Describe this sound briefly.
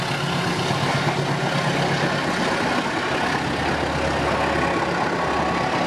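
KAI diesel locomotive and its passenger coaches passing close on a curve while accelerating from the station.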